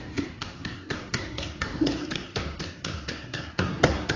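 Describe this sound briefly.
Roti dough being slapped back and forth between bare palms to flatten it by hand.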